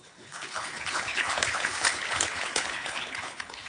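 Audience applauding: the clapping builds about half a second in and tapers off near the end.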